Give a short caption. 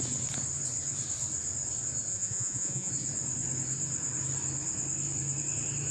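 Crickets trilling steadily in a continuous high-pitched chorus.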